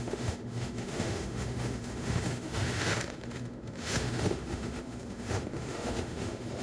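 Thin plastic bag crinkling and rustling in uneven swells as hands press it down, twist and fold its open end shut.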